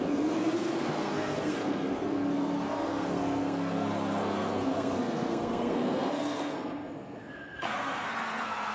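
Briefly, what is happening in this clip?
Cars doing burnouts: a Chevrolet Camaro's engine held at high revs, its pitch rising and falling, with the rear tyres spinning on the pavement.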